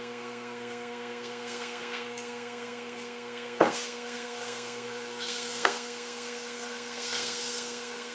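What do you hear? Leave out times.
Clay on a large jar being worked by hand and tool, rubbing and scraping at intervals over a steady electric hum.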